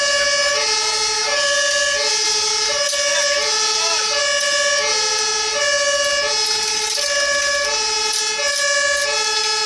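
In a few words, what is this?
fire engine siren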